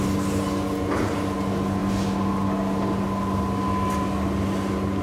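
DEVE hydraulic elevator running with a steady hum of several constant tones, after a knock right at the start.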